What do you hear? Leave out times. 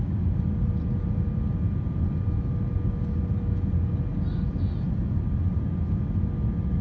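Steady cabin noise of an Airbus A320-family jet airliner on approach: a constant low rumble of engines and airflow with a steady hum running through it.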